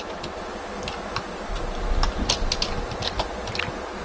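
Scattered light clicks of a computer mouse and keyboard, coming irregularly over a steady background hiss.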